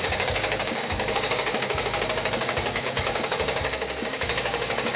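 Turchi post driver's hydraulic hammer pounding a flat-ended wooden post into gravel ground. The blows come in a rapid, steady stream, many per second.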